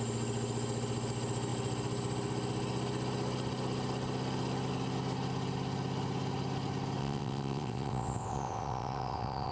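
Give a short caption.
Ford 6.7L Power Stroke V8 turbo-diesel with an H&S single turbo kit and 5-inch exhaust with muffler, accelerating at about quarter throttle.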